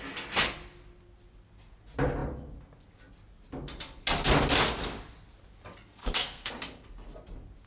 monheim, klappertorstr, fischräucherei - monheim, klappertorstr, fischräucherei, ofen
öffnen, einhängen der roste und verschliessen des räucherofens
soundmap nrw - social ambiences - sound in public spaces - in & outdoor nearfield recordings
klappertorstr, fischräucherei weber